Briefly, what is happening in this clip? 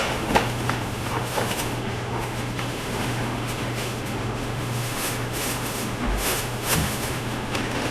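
Thin plastic carrier bags rustling and crinkling as takeaway boxes are packed into them.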